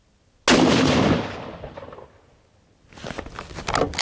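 A single rifle shot from a Steyr Scout .223 Remington bolt-action rifle, a sudden loud crack about a second in that dies away over a second and a half. Then a run of sharp metallic clicks from about three seconds in as the bolt is worked to chamber the next round.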